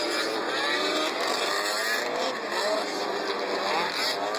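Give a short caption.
Several racing snowmobile engines running hard as they go round the track, their overlapping whines rising and falling in pitch as they pass.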